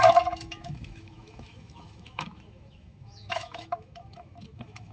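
Clanks and knocks of a metal cooking vessel as pieces of goat head are handled for a second rinse. The loudest is a ringing clank about a quarter second in, with a single click a couple of seconds later and a smaller clatter about three and a half seconds in.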